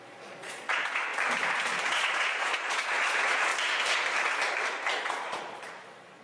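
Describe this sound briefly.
Audience applause.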